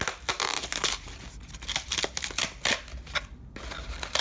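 Corrugated cardboard wrapping being pulled and torn apart by hand: a rapid series of sharp crackles and short rips, with one longer tearing rasp about a second in.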